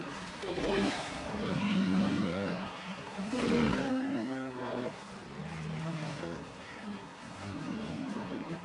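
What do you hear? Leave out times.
Walrus calling.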